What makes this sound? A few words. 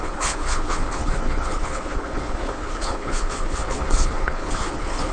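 paintbrush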